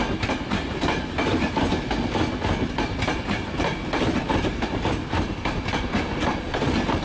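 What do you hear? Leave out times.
An East Coast InterCity 225 train of Mark 4 coaches rolls past, its wheels clacking again and again over rail joints and pointwork.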